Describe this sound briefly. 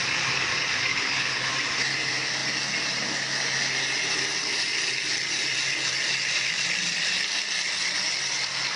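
Lego toy train's electric motor running steadily as the train travels along plastic track.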